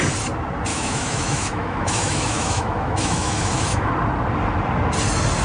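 Aerosol spray-paint can sprayed in about five short bursts with brief pauses between. It is coating bare metal on the inner fender lip of a Mini Cooper S, where a broken control arm rubbed through the paint, to stop rust.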